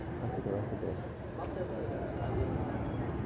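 Outdoor ambience: a steady low rumble with indistinct voices talking in the background.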